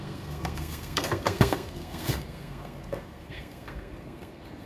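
Handling noise on a workbench: a quick run of sharp clicks and knocks between about one and two and a half seconds in, the loudest about one and a half seconds in, then a few lighter ticks.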